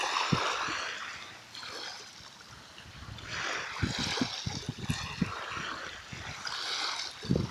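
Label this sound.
water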